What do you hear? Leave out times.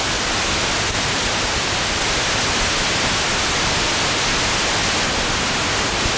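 Steady, even hiss from the empty soundtrack of a mute film transfer.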